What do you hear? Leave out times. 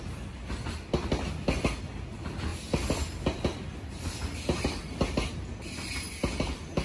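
An EH500 electric locomotive and its train of container wagons passing close by: a fast, irregular stream of wheel clicks over the rail joints, with now and then a high squeal from the wheels.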